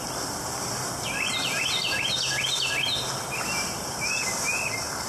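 Small birds chirping in quick runs of short high notes, busiest in the middle, over a faint steady outdoor hiss.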